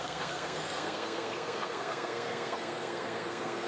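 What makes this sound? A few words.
bulldozer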